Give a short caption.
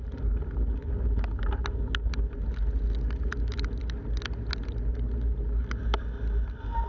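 Wind buffeting the microphone of a camera on a moving bicycle in rain: a heavy, steady rumble with many sharp ticks and taps throughout.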